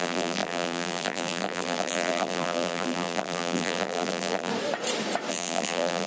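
Large cleaver chopping chicken on a wooden stump block: short sharp chops, irregular, about one or two a second, over a steady background hiss.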